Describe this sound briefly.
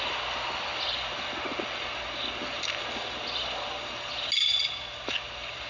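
Steel pitching horseshoes clanking with a ringing metallic sound, about eight separate strikes spread through, a few coming in quick doubles, as shoes hit one another and the steel stake.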